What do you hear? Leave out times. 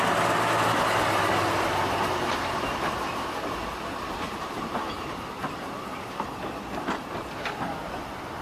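Hudswell-Clarke 0-6-0DM narrow-gauge diesel-mechanical locomotive of 1952 pulling away with its engine running loud.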